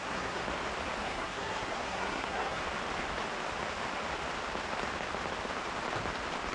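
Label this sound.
rain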